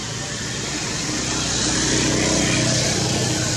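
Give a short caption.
An engine passing by.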